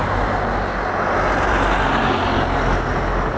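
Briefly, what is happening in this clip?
Road traffic on a hill highway.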